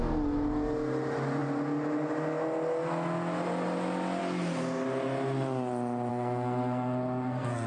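Fiat Ritmo Abarth 130TC engine, breathing through Weber twin-choke carburettors, running hard as the car comes at speed down the road. The note holds and climbs a little, then drops in pitch near the end as the car goes past.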